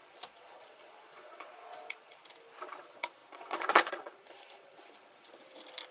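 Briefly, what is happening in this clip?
Scattered metal clicks and clinks as Honda VTEC rocker arms and a rocker shaft are handled and fitted onto an aluminium cylinder head. The clicks come at irregular intervals.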